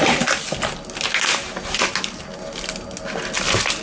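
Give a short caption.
Crinkling and crackling handling noise with sharp clicks, coming in irregular bursts with short pauses between them.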